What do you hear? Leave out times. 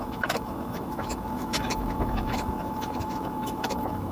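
Irregular light metallic clicks and ticks of an Allen wrench turning the screws that hold MDF waste-board strips to a CNC router bed, over a faint steady hum.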